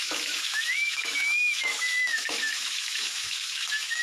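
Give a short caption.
Fish frying in hot oil in a wok, a steady sizzle, with a few knocks from the spatula.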